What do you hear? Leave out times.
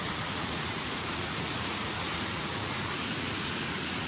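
Steady rush of white water cascading over rock shelves in river rapids, an even wash of noise that holds at one level throughout.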